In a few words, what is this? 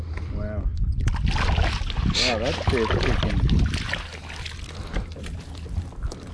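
fish splash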